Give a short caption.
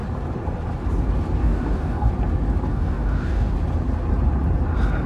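Steady road and engine rumble heard from inside the cabin of a 1991 Mercedes-Benz R129 SL as it drives along.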